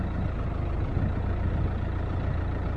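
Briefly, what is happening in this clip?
Safari game-drive vehicle's engine running with a steady low rumble and a few knocks.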